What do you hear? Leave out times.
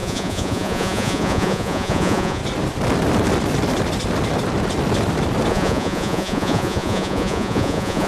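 Running noise of an Indian express train heard from an open coach door: wheels on the rails with faint clicks and wind on the microphone.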